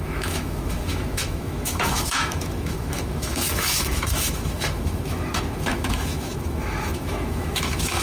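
Light taps, clicks and rustling of a foam model airplane wing being handled and seated onto its foam fuselage, with a sharper click about two seconds in.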